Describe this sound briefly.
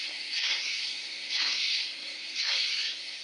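N-scale model steam locomotive's simulated exhaust sound.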